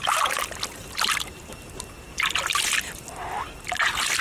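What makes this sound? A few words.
water splashing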